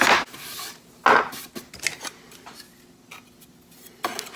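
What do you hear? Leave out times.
A hand tool rasping wood off a wooden bow limb in quick back-and-forth strokes, thinning the limbs during tillering. The strokes stop briefly a few times.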